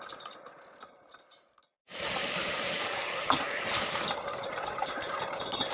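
Spoon mixing a yogurt and spice marinade in a steel bowl, with quick light clicks against the bowl over a steady hiss. The sound cuts out completely for a moment about one and a half seconds in, and there is a loud knock at the very end.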